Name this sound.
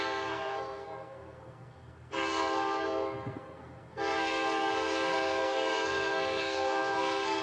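train horn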